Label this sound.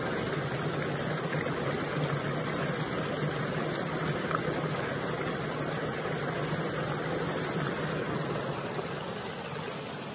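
rushing water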